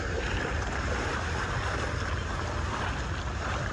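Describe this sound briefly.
Sailboat under sail through light chop: a steady wash of water along the hull and wind buffeting the microphone.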